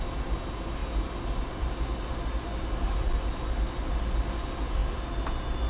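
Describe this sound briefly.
Cabin noise of a McDonnell Douglas DC-9-51 taxiing, heard from a forward seat: a steady low rumble with a faint, steady whine from its rear-mounted Pratt & Whitney JT8D engines at taxi power.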